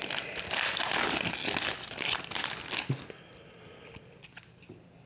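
Foil wrapper of a football trading-card pack crinkling and tearing as it is ripped open by hand, stopping about three seconds in.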